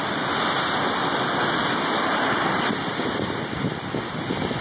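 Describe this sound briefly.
Heavy rain and strong wind in a thunderstorm.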